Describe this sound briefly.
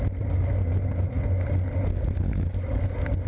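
Steady low rumble of wind buffeting and road vibration picked up by a seat-post-mounted GoPro Hero 2 on a moving bicycle.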